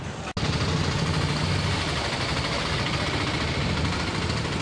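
Engines of a lorry and an auto-rickshaw running steadily close by as they drive through floodwater on a street. The sound starts abruptly about half a second in and stops abruptly near the end.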